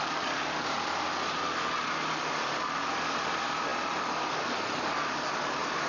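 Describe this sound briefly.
Quad bike (ATV) engine running hard off-road, its pitch rising and falling with the throttle, over a steady rush of noise.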